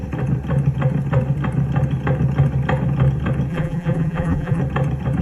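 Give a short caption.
Small kit-built hot-air Stirling engine running steadily at speed. Its piston, crank and flywheel make a fast, even mechanical clatter over a steady low hum.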